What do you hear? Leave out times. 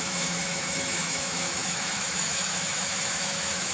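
Airbus A400M's Europrop TP400 turboprop engines running on the ground with their propellers turning: a loud, steady mix of propeller hum and turbine whine.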